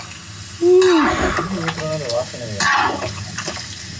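Chicken pieces frying in ghee in a large pan, turned with a wooden paddle: steady sizzling with scraping and stirring. A person's voice is heard briefly about a second in.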